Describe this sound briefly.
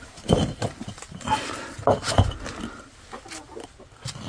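Concrete bricks being shifted by hand, giving a few sharp knocks and scrapes of block against block.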